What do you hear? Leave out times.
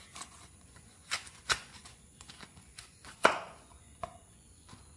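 Large knife cutting through a cassava root on a wooden chopping board: irregular sharp knocks and cracks as the blade goes through and strikes the board, a few of them much louder than the rest.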